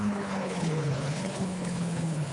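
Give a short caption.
A rally car's engine revving hard, its pitch repeatedly climbing under acceleration and dropping with each gear change and lift off the throttle.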